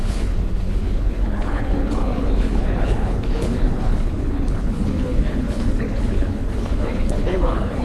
Bildmuseet (Art gallery, PA announcement)
19 February 2011, ~14:00